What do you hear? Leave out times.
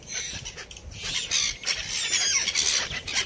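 A flock of gulls calling repeatedly in short harsh series.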